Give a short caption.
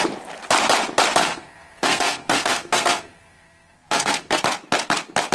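Competition semi-automatic pistol fire.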